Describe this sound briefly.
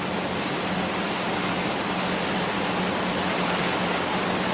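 Massey-Harris 21 self-propelled combine harvester at work: its Chrysler engine running steadily under the rush of the threshing machinery as it cuts wheat.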